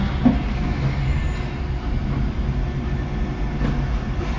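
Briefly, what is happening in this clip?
5-ton electric forklift working, heard from inside its cab: a steady low hum from its motors over an uneven mechanical rumble.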